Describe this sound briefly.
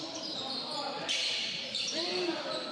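Basketball game sounds in a gymnasium: a ball bouncing, sneakers squeaking on the hardwood floor and players calling out, all echoing around the large hall.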